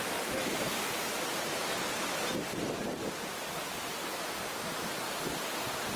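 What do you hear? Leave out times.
Waterfall rushing steadily into its plunge pool, a constant roar of falling water, with wind buffeting the microphone.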